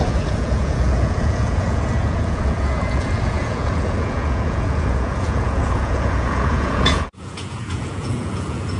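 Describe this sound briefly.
Outdoor street ambience.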